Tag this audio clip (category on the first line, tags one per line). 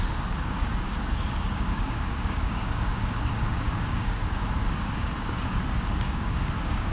Soundscapes > Nature
nature
soundscape
natural-soundscape
alice-holt-forest
meadow
raspberry-pi
phenological-recording
field-recording